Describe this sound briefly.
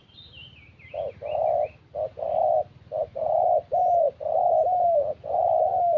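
Spotted dove cooing.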